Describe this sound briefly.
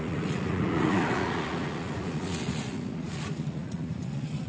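Clear plastic wrapping crinkling and rustling in scattered handfuls as it is pulled off a new stainless exhaust header pipe. A steady low engine hum of a vehicle runs underneath.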